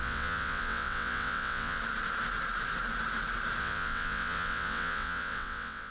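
Steady rushing airflow noise from a glider in flight, picked up by a camera mounted on the airframe, fading out near the end.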